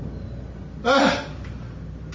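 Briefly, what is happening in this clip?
A man breathing hard in short puffs.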